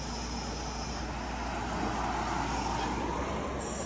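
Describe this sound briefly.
Versalift VST-50 bucket-truck boom being raised under hydraulic power, with the RAM 5500's engine running to drive the pump.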